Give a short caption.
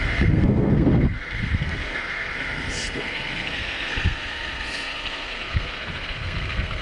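Radio-controlled Wedico Cat 966 model wheel loader's hydraulic pump and drive motors whining steadily as it pushes snow, with gusty wind buffeting the microphone.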